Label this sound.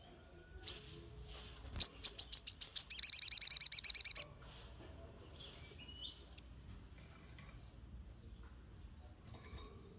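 sunbird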